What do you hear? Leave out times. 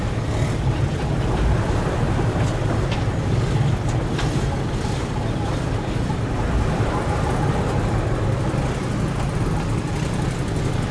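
Steady low engine rumble of a river passenger ferry under way, with faint scattered clicks and knocks above it.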